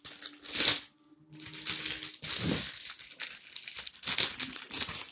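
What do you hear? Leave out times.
Clear plastic wrapping crinkling and rustling in irregular bursts with short pauses, as hands handle it and pull it away from a wall clock.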